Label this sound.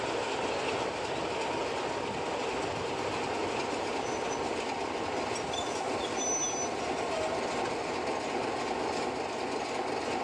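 diesel locomotive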